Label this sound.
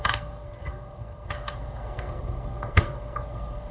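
lock pick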